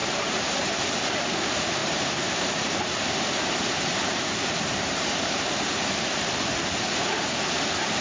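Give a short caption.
Muddy floodwater from a rain-filled lake pouring over a rocky ledge as a waterfall: a loud, steady rush of falling water.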